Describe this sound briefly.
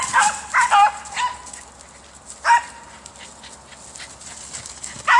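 Poodles barking at play: single sharp barks and quick runs of several, scattered through.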